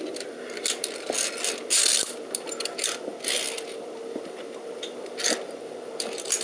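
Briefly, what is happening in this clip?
Irregular small clinks, taps and scrapes of hard objects.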